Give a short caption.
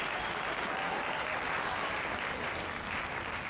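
A crowd applauding: many hands clapping steadily, at a loud level.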